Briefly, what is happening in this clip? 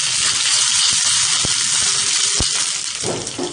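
Hot oil sizzling as curry leaves hit it, for a tempering with dried red chillies in a small steel pan.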